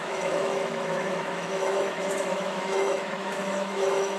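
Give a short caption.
Hand-held stick blender motor running under load in a thick, still-lumpy cashew and silken tofu mixture.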